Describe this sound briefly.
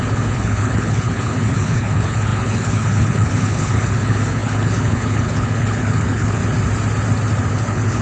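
Marine diesel engine running steadily, a deep even drone heard from on board while the vessel comes alongside a ship.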